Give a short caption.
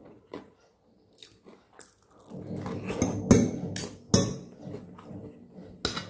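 Serrated table knife and fork clinking and scraping against a white ceramic bowl while cutting food, with chewing in between.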